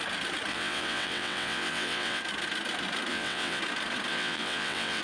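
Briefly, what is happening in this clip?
Miniature 5-inch gauge 0-6-2 live steam locomotive running steadily along the track, a fast continuous mechanical chatter that holds an even level throughout, with a faint steady high tone over it.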